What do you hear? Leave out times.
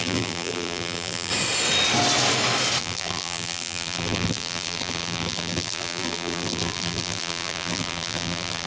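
Reversible drum concrete mixer batching plant running: a steady, dense mechanical grinding and rattling as sand and aggregate are loaded.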